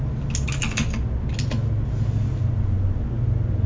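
Computer keyboard keystrokes: a quick run of about half a dozen clicks between half a second and a second in, then a couple more near the middle of the second, over a steady low hum.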